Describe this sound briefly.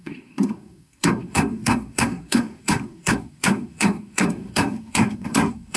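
Hammer striking a metal cutting tool held against the top of a square tin oil can, cutting through the thin sheet metal.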